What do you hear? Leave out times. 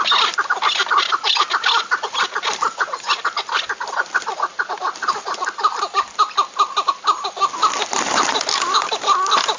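Chukar partridges calling.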